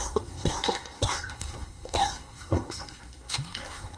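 A person coughing in a fit of several short, sharp coughs, about half a second to a second apart.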